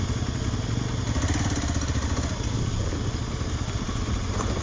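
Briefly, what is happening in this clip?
Single-cylinder engine of a Hero Xpulse 200 dual-sport motorcycle running steadily as it rides slowly over a rocky dirt trail, heard close up from the bike itself. Other motorcycles' engines are running just ahead.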